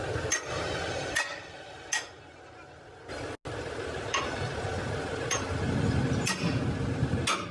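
Metal striking metal: seven sharp knocks at irregular intervals, roughly a second apart, each ringing briefly, over a steady background noise.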